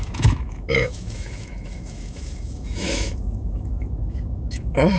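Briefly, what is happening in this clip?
Eating and drinking sounds inside a car.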